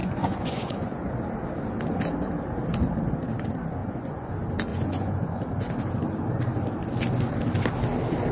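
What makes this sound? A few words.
tackle box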